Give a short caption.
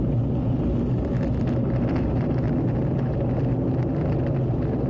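Car engine and tyre noise heard from inside the cabin while driving.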